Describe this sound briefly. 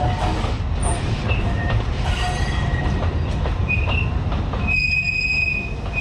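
Alishan Forest Railway train's wheels squealing in a high, steady tone on the tight curve of a wye track.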